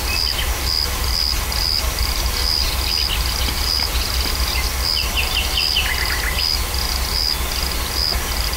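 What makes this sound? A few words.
cricket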